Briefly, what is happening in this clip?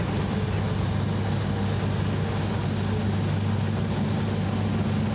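Heavy diesel engine of an Eicher tipper truck running steadily with its dump body raised to unload boulders: a loud, continuous low hum under a broad rumble.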